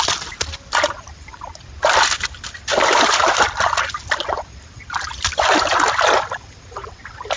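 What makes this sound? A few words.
water splashing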